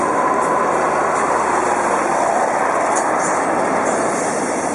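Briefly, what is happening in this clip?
Double-stack container freight train rolling past, its cars and wheels on the rails making a steady, continuous noise.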